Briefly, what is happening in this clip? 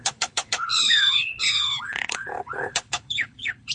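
A common myna singing: a varied run of gurgling notes, sharp clicks and whistles.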